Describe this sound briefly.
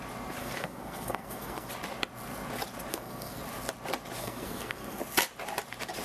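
A cardboard product box being opened and unpacked by hand: scattered taps, scrapes and rustles of card, paper and small plastic bags.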